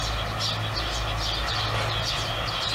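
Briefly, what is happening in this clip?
Barn swallows twittering.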